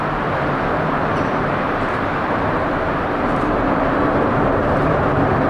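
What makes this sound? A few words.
aircraft and traffic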